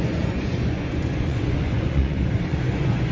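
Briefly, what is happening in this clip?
Steady low rumble of vehicle traffic.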